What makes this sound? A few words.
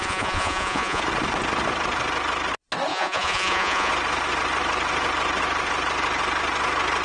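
toy tractor motor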